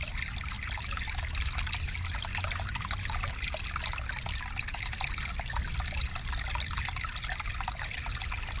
Ручей. Creek. Щелковский хутор, Нижний Новгород, Нижегородская обл., Россия - Ручей. Creek.